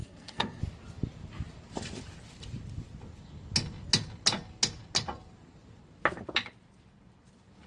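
Metal clinks and knocks as a brake caliper, with its pads, is set back over a new front disc rotor. A few scattered knocks come first, then a quick run of five sharp clanks midway, and two more about a second later.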